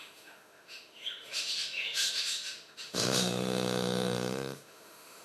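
Small birds chirping for about two seconds, then a sleeping Cavalier King Charles spaniel gives one long, even-pitched snore lasting about a second and a half.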